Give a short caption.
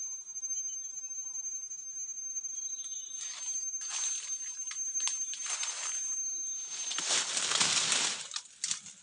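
Dry leaves and twigs rustling and crackling as someone pushes through dense forest undergrowth.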